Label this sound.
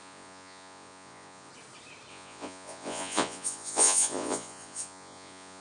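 keys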